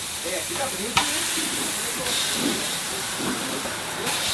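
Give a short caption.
Corn tortillas and meat sizzling steadily on a hot taco griddle, with a few light taps as the tortillas are laid down.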